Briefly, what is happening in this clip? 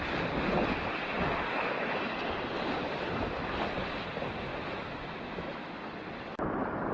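Whitewater rapids on the Upper Gauley River rushing steadily around the kayak.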